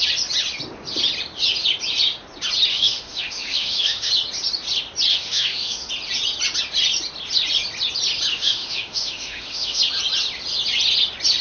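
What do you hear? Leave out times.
Small songbirds chirping and twittering in a dense, unbroken stream of short high-pitched notes.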